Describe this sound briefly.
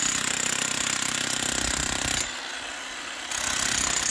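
DeWalt electric demolition hammer chiselling up concrete and stone rubble at the bottom of a pit, hammering rapidly and steadily.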